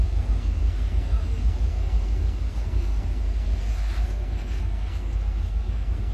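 Wind buffeting the microphone: an uneven low rumble that rises and falls without any steady pitch.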